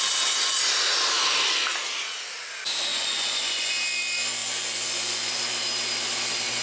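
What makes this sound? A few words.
power saw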